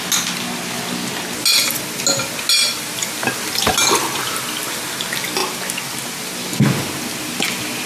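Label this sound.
cutlery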